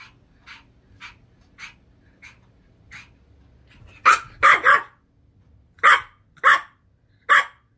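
Small Chihuahua-type puppy barking: a series of faint short sounds, then about seven sharp, high barks starting about four and a half seconds in.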